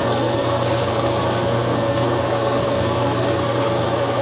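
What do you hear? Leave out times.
A small machine running steadily, with a constant high-pitched hum over a low drone and hiss that does not change at all.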